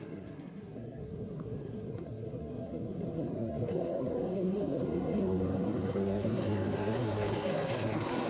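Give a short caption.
Tracked M270 MLRS rocket launcher driving past on a gravel road: its diesel engine hum and running gear grow louder as it approaches.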